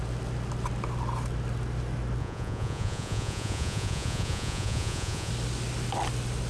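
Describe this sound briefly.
Waffle batter hissing and sizzling on a hot waffle iron in long stretches, over a steady low hum, with a few short sharp clicks scattered through.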